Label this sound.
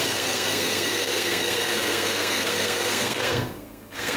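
electric motor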